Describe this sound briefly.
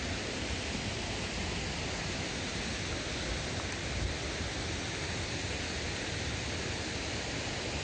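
Waterfall's rushing water, a steady, unbroken hiss.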